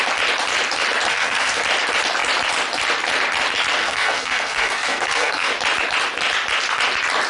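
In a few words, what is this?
audience applause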